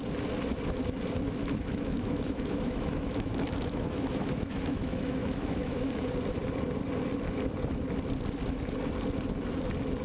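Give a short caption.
Mountain bike being ridden at a steady pace: tyres rolling with an even hum, and the bike rattling over the ground.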